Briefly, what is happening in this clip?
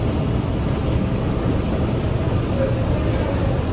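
Steady low rumble of a moving vehicle heard from inside, with faint voices in the background.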